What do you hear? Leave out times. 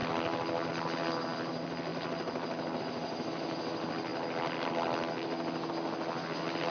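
Light helicopter hovering low with a load line slung beneath it, its rotor and engine running steadily.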